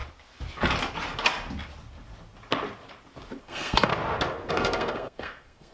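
A house door being handled, with a sharp click, knocks and footsteps, followed by a longer stretch of crunching that fits steps on a gravel drive.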